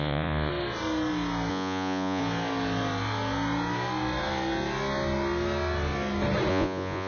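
Chrysler 340 V8 of a VF Valiant Hardtop drag car at full throttle, launching off the line in a wheelstand and accelerating hard down the strip. The engine note is loud and its pitch shifts as the car pulls away.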